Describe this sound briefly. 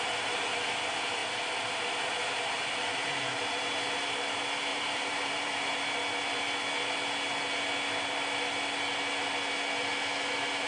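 CNC Tensilkut III tensile-sample machine running steadily, its spindle cutter milling a wood composite strip: an even cutting hiss with a steady high whine on top.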